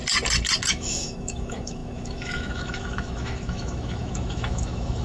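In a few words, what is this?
fork whisking eggs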